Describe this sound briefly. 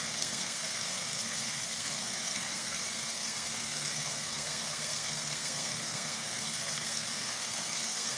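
Small backyard pond waterfall spilling over a stone ledge into the pool: a steady hiss of falling, splashing water, with a faint steady low hum underneath.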